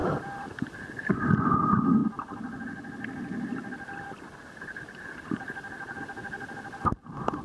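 Muffled underwater recording from a camera: a steady whine of a few pulsing tones, with swells of low rushing water noise (the loudest about one and a half seconds in) and several sharp knocks, and a brief dropout near the end.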